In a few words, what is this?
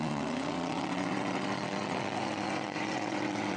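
car burnout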